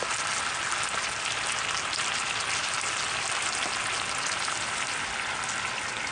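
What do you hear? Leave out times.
Chicken pieces sizzling and bubbling in a thick sauce in a wok: a steady frying hiss with occasional sharp pops.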